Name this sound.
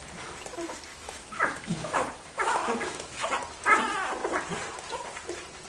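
puppy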